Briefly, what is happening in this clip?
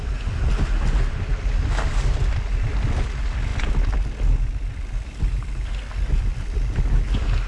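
Mountain bike riding on a dirt singletrack: a steady low wind rumble on the microphone over the rolling tyre noise, with scattered short knocks and rattles from the bike going over bumps, and grass brushing past.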